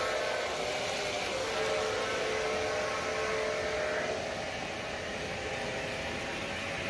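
Model train running: the sound system of an MTH O-gauge BNSF Dash 9 diesel locomotive plays a steady diesel engine drone over the rumble of the cars rolling on the three-rail track. The engine sound eases slightly about halfway through.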